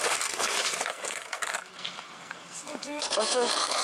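Skateboard clacking sharply several times in the first two seconds as the board hits the ground, with the rough hiss of wheels rolling on pavement. People's voices come in near the end.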